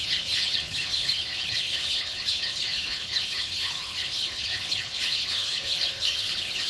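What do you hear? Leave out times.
Farmyard ambience.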